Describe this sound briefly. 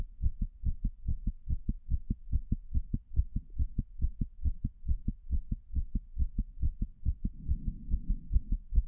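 A human heart beating fast, a quick even run of low thuds as the heart valves open and close.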